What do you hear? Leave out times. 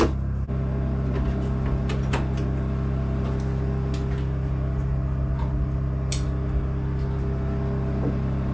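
Portable power generator running steadily under a low, even hum, with the sharp clicks of circuit breakers and switches being flipped several times.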